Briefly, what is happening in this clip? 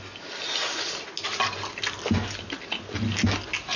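Metal spoons scraping and clinking against a pan of fried rice, in irregular strokes as the rice is scooped up.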